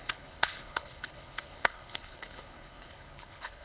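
A string of faint, sharp clicks, roughly three a second, over a quiet outdoor background.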